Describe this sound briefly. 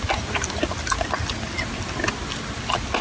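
A dog chewing and crunching maize kernels.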